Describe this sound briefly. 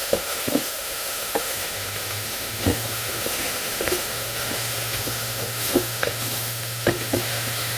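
Beef chunks, onion, garlic and ginger sizzling as they sauté in an Instant Pot's stainless steel inner pot, with a wooden spatula scraping and knocking against the pot as it stirs.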